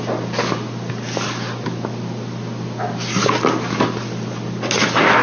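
Paper pages of a picture book rustling as the book is handled and held up. There are three soft swishes, the loudest near the end.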